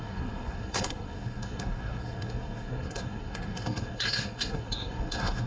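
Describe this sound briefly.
Hot-air rework station blowing onto a laptop logic board to heat the soldered SSD chips for removal.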